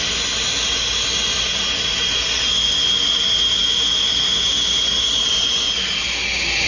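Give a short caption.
Acetylene brazing torch burning with a steady rushing flame, heating copper refrigerant pipe joints for brazing.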